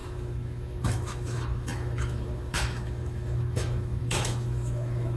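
Small sharp clicks, four of them a second or so apart, as the flip-up locking levers on a laptop motherboard's ribbon-cable connectors are pried open by fingertip to release the cables.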